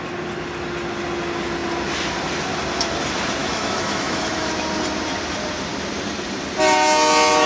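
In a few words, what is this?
diesel locomotive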